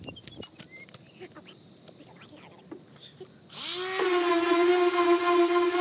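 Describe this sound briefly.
Short rough scraping and rubbing strokes on a car body panel.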